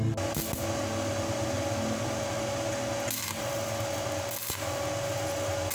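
Stick (arc) welding on steel: the electrode's arc crackling and sizzling steadily from about half a second in, with a steady tone underneath and a few sharper pops.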